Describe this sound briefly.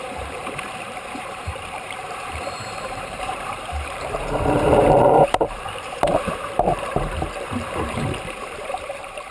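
Underwater pool noise: a steady water hiss with scattered small knocks as a butterfly swimmer approaches.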